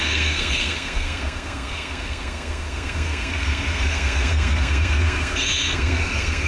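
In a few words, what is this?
wind noise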